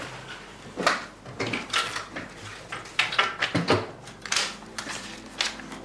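Irregular knocks, clicks and paper rustles of things handled at a wooden desk as a cheque book is taken out and written in.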